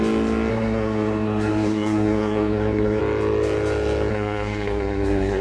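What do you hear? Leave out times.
Homebuilt single-seat helicopter in flight: its engine runs with a steady drone whose pitch slowly dips and rises again.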